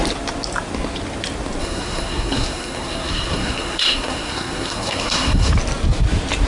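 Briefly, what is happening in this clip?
Close-miked chewing of a mouthful of rice and chicken.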